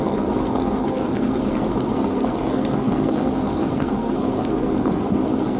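A saucepan of meatball curry simmering, thick sauce bubbling and popping softly, over a steady low hum.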